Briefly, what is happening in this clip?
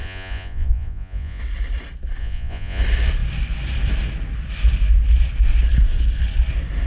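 Snowboard riding on packed snow: the board's base and edges hiss and scrape over the snow in swelling and fading runs while wind buffets the action camera's microphone as a steady low rumble.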